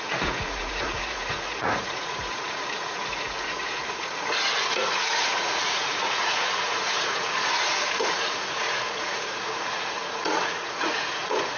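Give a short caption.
Sliced onions and chopped tomatoes sizzling in oil in a steel pot while a metal ladle stirs and scrapes through them.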